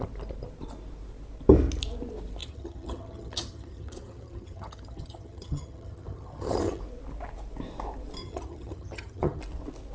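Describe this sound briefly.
Close-miked sounds of a man eating paratha and boiled eggs with his hands: chewing, biting and lip smacks, with many small clicks throughout.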